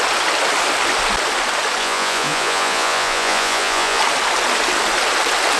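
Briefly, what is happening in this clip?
Shallow, stony river flowing fast over rocks: a steady rushing of water.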